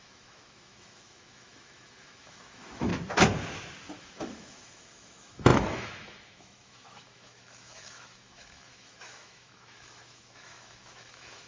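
Pickup's hard tonneau bed cover being handled and slammed shut. Two sharp knocks come about three seconds in and a softer one a second later, then a loud slam with a short ringing decay just before the middle. Faint handling noise and a low hum follow.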